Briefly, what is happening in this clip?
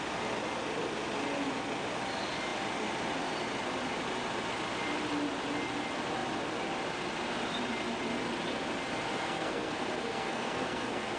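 Underfloor diesel engines of a Northern Rail Pacer diesel multiple unit running steadily, a continuous even drone.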